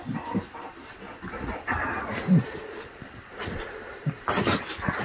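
A whippet and a cockerpoo play-fighting gently on a bed: faint dog sounds, with one short, low vocal sound about halfway through and a few soft scuffles against the bedding near the end.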